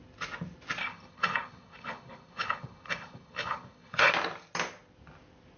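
Kitchen knife chopping fresh dill on a wooden cutting board, short knocks about two a second, then a louder, longer scrape of the blade across the board about four seconds in.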